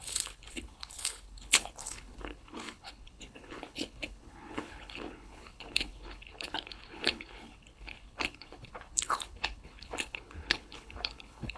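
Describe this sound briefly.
Crisp, caramelized matcha kouign-amann pastry being bitten and chewed, with many sharp crackling crunches.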